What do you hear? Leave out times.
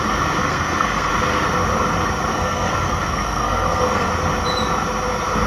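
Motorcycle running steadily while riding along a paved street, with a constant wash of engine, wind and road noise.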